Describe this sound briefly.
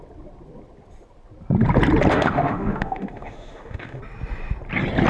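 Scuba regulator exhalations underwater.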